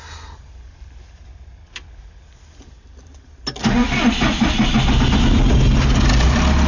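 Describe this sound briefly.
A click.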